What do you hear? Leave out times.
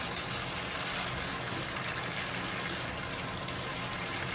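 Pieces of meat sizzling in a frying pan as they are turned with a spatula and tongs, over a steady low hum.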